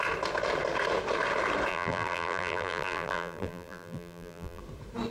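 Audience applause in a snooker hall: a crowd clapping that swells quickly, holds for about three seconds and dies away.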